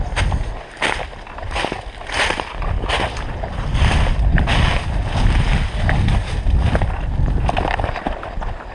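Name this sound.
footsteps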